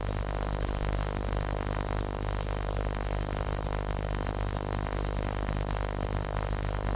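A steady, unchanging hum made of several even tones over a hiss, with a few faint high chirps near the end.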